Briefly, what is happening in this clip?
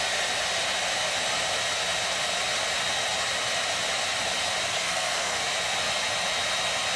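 Handheld hair dryer running steadily: an even rushing blow of air with a faint high whine from its motor.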